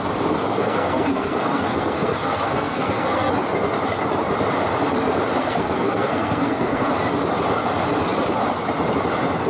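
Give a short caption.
WAP7 electric locomotive's horn.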